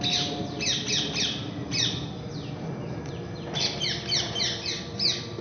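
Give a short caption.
Green parakeet screeching.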